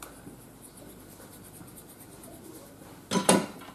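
A glue stick rubbing over a die-cut paper butterfly makes a soft, scratchy rustle. A little over three seconds in comes one louder, brief rustle and thump as the card and butterfly are pressed down by hand onto the work mat.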